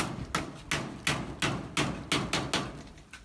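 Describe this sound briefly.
A hammer driving a nail into a wooden post.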